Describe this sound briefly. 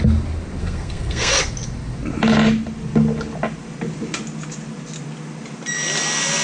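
Cordless drill/driver whirring in short bursts as it backs screws out of a toaster oven's sheet-metal case, with knocks and clatter of handling the metal between runs.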